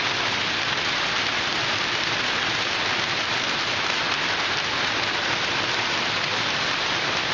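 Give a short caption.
Small hail falling thick and steady, a dense even hiss of ice pellets hitting the ground.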